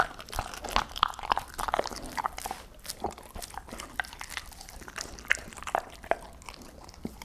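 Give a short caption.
Labrador retriever chewing raw duck close to the microphone.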